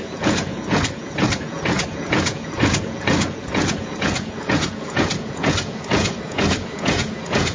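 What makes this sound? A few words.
die cutter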